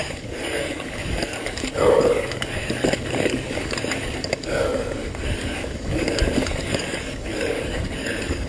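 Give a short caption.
Mountain bike ridden fast over a dirt forest singletrack, heard from a handlebar-mounted camera: a continuous rumble and rattle of the tyres, frame and mount over the rough ground, with sharp knocks now and then as it hits roots and bumps.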